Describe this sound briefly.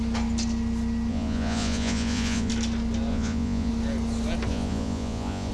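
A truck engine idling steadily with a low hum.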